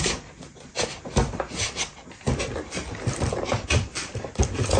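Scattered clicks, taps and light knocks of hands handling the foam and plastic cockpit parts of an RC model airplane, coming irregularly several times a second.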